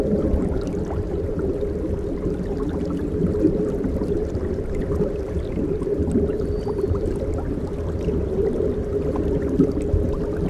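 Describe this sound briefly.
Air-driven aquarium sponge filters bubbling steadily in the tanks, a continuous low water noise with no pauses.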